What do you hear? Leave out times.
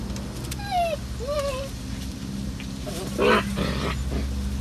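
German Shepherd puppies at play: two short, high whimpering squeaks that slide in pitch.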